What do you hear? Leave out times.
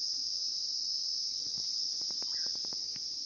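Steady, high-pitched drone of a chorus of insects.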